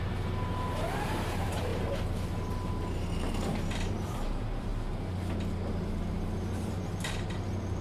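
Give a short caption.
Mercedes-Benz Citaro C2 Ü Hybrid city bus with a Voith automatic gearbox driving, heard from inside.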